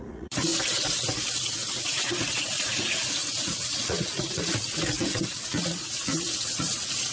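Kitchen tap running onto smoked turkey tails in a stainless steel colander as they are rinsed, with irregular knocks and splashes. It starts suddenly about half a second in, after a low steady hum.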